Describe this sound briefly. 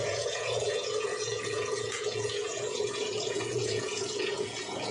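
Tap water pouring steadily into a metal pot in a sink as it fills. The splashing rush carries a hollow note that slowly sinks in pitch.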